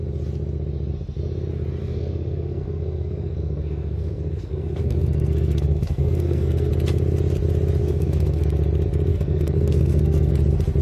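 A motor vehicle engine running steadily with a deep, even drone, growing louder about four and a half seconds in and again near the end, with light rattling clicks over it.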